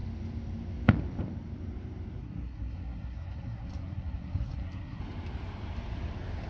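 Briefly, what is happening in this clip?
Aerial firework shells bursting with sharp bangs, mostly in close pairs, five pairs over the stretch, over a steady low rumble.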